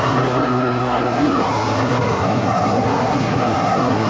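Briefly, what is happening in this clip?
Chevy pickup's engine running flat out under heavy load while pulling a weight-transfer sled.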